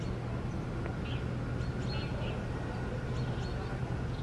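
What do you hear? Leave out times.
Small birds chirping in short, high, repeated clusters over a steady low hum of outdoor background noise.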